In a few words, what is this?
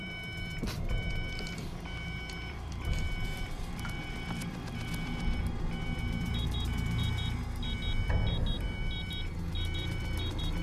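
patient monitor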